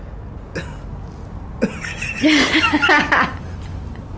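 Two people breaking into stifled laughter: a couple of small snorts, then a loud burst of laughing about two and a half seconds in that lasts about a second.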